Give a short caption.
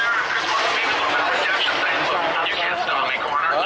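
Drift car engine revving hard, the revs rising and falling over and over as it slides sideways.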